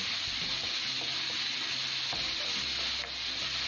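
Diced chicken frying in hot oil in a non-stick frying pan: a steady sizzle, with a spatula stirring and pushing the pieces around the pan.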